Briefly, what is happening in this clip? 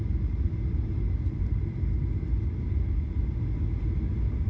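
Airliner cabin noise on final approach: a steady low rumble of the engines and airflow, with faint steady whine tones above it.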